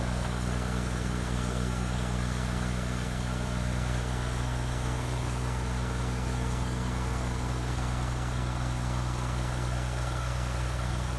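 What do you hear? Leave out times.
Morbark D52SP stump grinder's 44 hp Perkins diesel engine running at a steady speed.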